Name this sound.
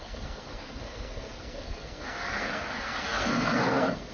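roofing sheet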